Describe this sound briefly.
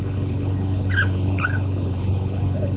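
A mower's engine runs with a steady low hum.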